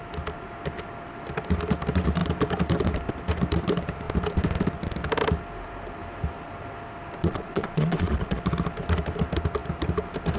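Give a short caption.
Typing on a computer keyboard in quick bursts of keystrokes with short pauses between them, over a faint steady hum.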